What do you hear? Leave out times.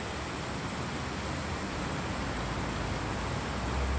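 Water from a stepped brick water-wall fountain splashing and pouring down the steps in a steady rush.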